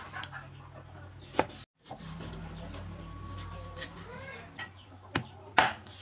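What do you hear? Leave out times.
Cleaver chopping raw meat and fish on a thick wooden chopping block: sharp knocks of the blade hitting the wood, coming singly and in short clusters at uneven intervals.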